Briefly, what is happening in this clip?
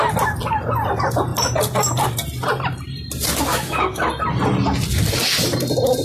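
A flock of Aseel chickens clucking and calling continuously, several birds at once, with a few sharp knocks.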